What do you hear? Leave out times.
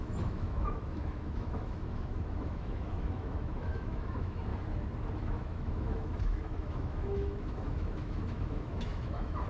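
Escalator running: a steady low rumble with light scattered clicks from the moving steps, under faint voices of people around.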